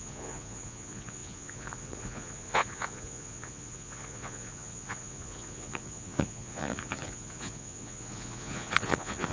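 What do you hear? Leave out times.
Steady high-pitched chorus of crickets at night.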